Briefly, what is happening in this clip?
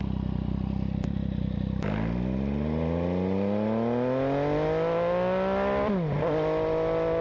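MV Agusta Brutale 800's three-cylinder engine through a zero exhaust with no silencer, loud and raw.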